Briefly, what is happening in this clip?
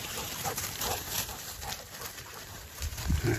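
Footsteps and a hunting dog pushing through dry leaf litter and brush, with a steady crackle of leaves and twigs.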